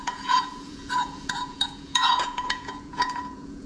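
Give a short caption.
Metal fork clinking and scraping against a nonstick frying pan and a ceramic plate as fried onions are pushed from the pan onto the plate: irregular clusters of short ringing clinks over a steady low hum.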